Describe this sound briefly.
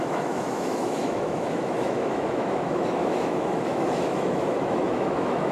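New York City subway train pulling into an underground station.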